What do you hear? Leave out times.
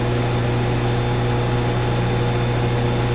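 Hydroelectric power plant generator running: a steady electrical hum with a strong low drone and several fixed higher tones over an even hiss.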